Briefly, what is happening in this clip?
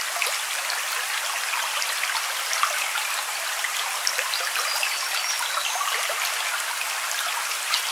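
Steady running water: an even hiss flecked with many tiny ticks, with no low rumble.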